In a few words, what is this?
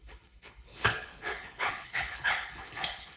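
dog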